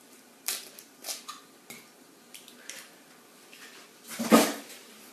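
Eggshell being handled over a glass bowl while eggs are broken: a few faint small clicks, then a louder brief crackling rustle about four and a half seconds in.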